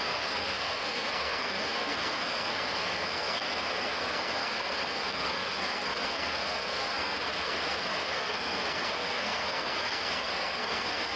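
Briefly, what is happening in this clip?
Stream water rushing steadily over rocks and a small cascade.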